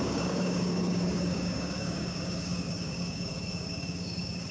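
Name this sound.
vehicle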